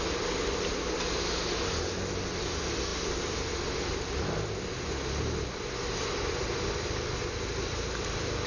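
Moving-floor conveyor car wash machinery running with a steady low rumble, a little heavier for a moment about halfway through.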